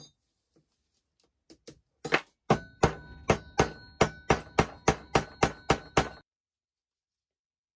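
Hammer peening a rivet on the steel stirrup of a brass stirrup water pump, worked on a steel block: a few light taps, then a fast run of about fifteen strikes at roughly four a second, each with a short metallic ring.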